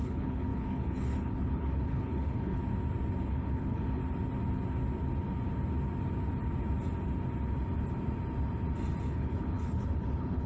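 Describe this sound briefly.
Steady cabin noise of a Bombardier CRJ-200 regional jet in flight: a deep, even rush of airflow and the drone of its two rear-mounted GE CF34 turbofans, with one constant whine-like tone running over it.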